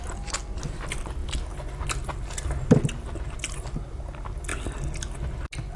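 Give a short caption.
Close-miked chewing of a mouthful of rice and egg curry.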